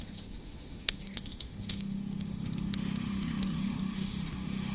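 Small open wood fire of dry twigs crackling, with two sharp snaps about a second and two seconds in, over a low steady hum.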